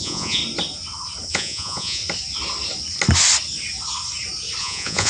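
Crickets chirping steadily in the background, with two short hissy sounds about three and five seconds in.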